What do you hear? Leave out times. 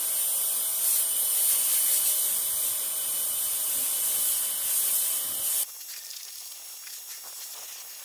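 Pressure washer jet spraying water onto a lawn tractor.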